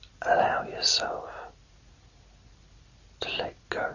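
A man whispering: a short whispered phrase about half a second in, then a brief whispered word near the end.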